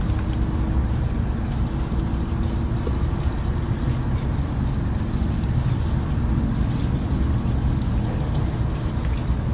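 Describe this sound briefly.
A steady low rumble.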